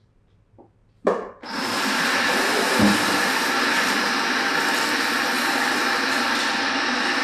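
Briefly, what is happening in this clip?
Water turned on through a handheld shower sprayer, rinsing hair in a salon shampoo basin.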